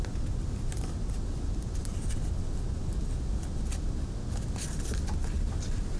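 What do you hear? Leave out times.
Origami paper crinkling and creasing under the fingers as it is folded and pinched.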